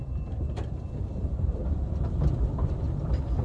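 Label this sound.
steam locomotive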